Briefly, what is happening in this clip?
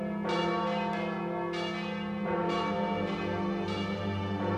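Church bells ringing over a steady low hum.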